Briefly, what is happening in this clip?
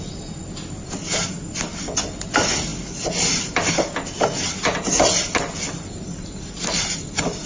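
Niger seeds dry-roasting in a nonstick pan, stirred with a wooden spatula: dry rustling and scraping in bursts, with small crackling pops from the roasting seeds.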